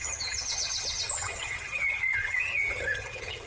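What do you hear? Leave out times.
Birds chirping and trilling over a steady background hiss, a nature ambience bed.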